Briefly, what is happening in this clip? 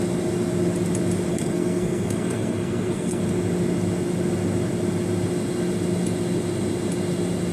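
Steady cabin roar inside a Boeing 737-900ER on approach to landing, from its CFM56-7B turbofan engines and the air rushing past the fuselage.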